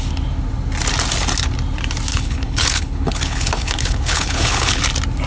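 Plastic bags of soft plastic fishing baits crinkling and rustling in irregular bursts as they are rummaged through, over a steady low hum.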